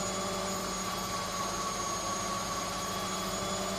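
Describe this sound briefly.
Indesit washing machine's drum in its final high-speed spin, at about 1000 rpm: a steady motor whine and drum rush with several held tones that drift slightly in pitch.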